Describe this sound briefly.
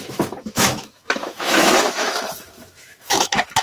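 Red plastic party cups tapping and clicking as they are handled and set one by one on top of a cup pyramid, with rustling handling noise between the taps.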